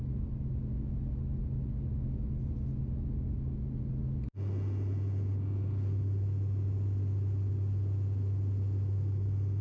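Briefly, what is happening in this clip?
Propeller airliner's engines and propellers droning steadily in the cabin right beside the propeller, a loud low hum with a strong steady tone.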